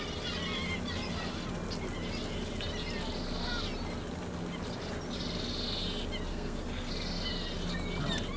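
A flock of gulls calling: many short cries throughout, with three longer, louder calls in the middle. Under them runs the steady low hum of the whale-watch boat's engine.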